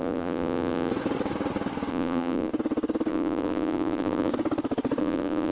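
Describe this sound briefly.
Motorcycle engine running loud and steady while riding along a rough dirt lane.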